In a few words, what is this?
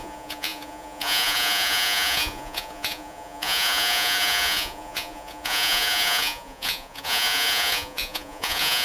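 electric motor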